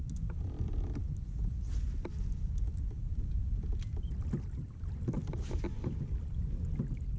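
Wind buffeting the microphone of a camera mounted on a fishing kayak: a heavy, unsteady low rumble, with scattered light clicks and knocks.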